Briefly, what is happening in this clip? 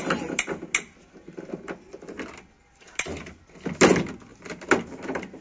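Plastic toy vehicles clattering and knocking against each other and a plastic truck-bed liner as a baby handles them: irregular clicks and knocks.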